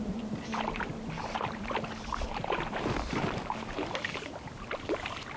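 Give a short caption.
Near quiet.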